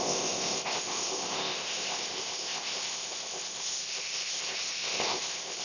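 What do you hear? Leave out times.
Compressed-air blow gun hissing in one long continuous blast, aimed at the peeling paint on a car's plastic rear bumper.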